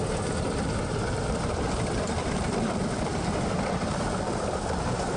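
Motor grader's engine running under load as its blade scrapes and spreads crushed stone across a gravel road base, a steady dense mechanical noise.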